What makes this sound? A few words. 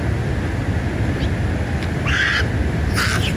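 monkey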